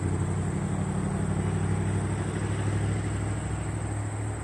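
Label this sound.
engine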